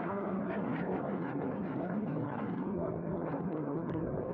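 Jet aircraft engine running steadily on the ground: a loud, even rushing noise with no rise or fall in pitch.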